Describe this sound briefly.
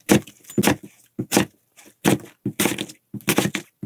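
A large kitchen knife cutting and dicing an apple on an end-grain wooden cutting board.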